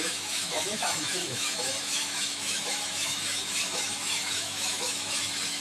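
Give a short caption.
Suprito 3.5 kg drum coffee roaster running mid-roast with the beans in the drum: a steady hiss with a low hum.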